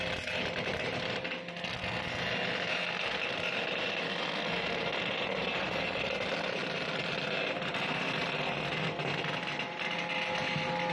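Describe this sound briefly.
Tire steel-wire separator running under load, tearing steel wire out of tire rubber with a continuous grinding, scraping clatter.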